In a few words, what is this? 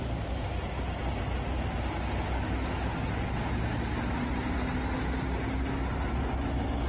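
semi truck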